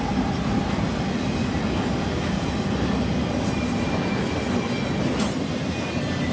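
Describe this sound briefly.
CSX freight train with three diesel locomotives approaching slowly, the engine rumble growing louder.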